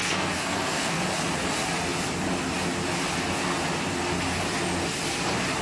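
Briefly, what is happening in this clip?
Pressure washer running steadily: a constant motor-and-pump drone under the hiss of a water jet spraying a motorcycle.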